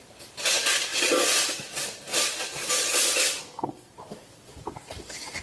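Someone rummaging in a cutlery drawer for a spoon: a few seconds of faint rattling and clatter, then a few light clicks.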